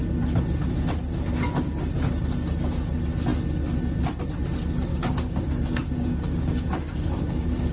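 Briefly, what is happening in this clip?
Fishing boat's engine running with a steady low drone, over many irregular sharp thuds and slaps of skipjack tuna being flung off pole-and-line hooks onto the wooden deck and flapping there.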